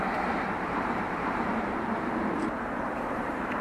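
Steady, even rushing noise with no words: the outdoor background of the recording, the same noise that runs under the voice before and after.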